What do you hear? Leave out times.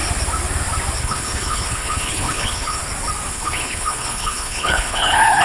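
Rural field ambience.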